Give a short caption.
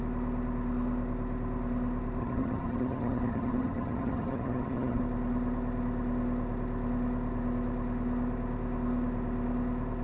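Diesel engine of a New Holland tractor running, heard from inside its cab while its hydraulics tip up a loaded manure trailer.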